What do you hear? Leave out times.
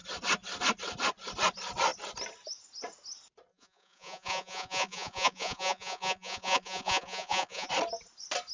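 Wood being cut with a hand saw.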